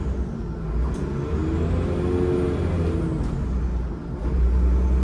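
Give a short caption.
Transbus Trident's Cummins ISCe 8.3-litre diesel and ZF Ecomat five-speed automatic gearbox heard from inside the bus, driving under power, with a high gearbox whine that rises and falls several times.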